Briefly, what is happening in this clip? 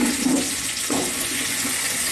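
Potato, papaya and carrot chunks sizzling in a little hot oil in a wok, a steady hiss.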